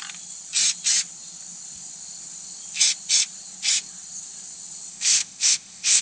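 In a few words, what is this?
spray can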